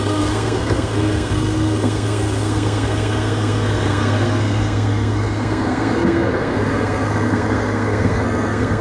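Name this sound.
excavator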